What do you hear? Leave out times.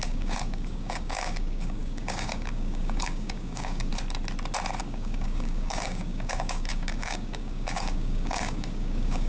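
Plastic face-turning octahedron twisty puzzle being turned by hand: a string of sharp, irregular clicks and clacks as its layers are twisted and snap into place. The rapid repeated turns of the r U r' U' sequence swap two center pieces.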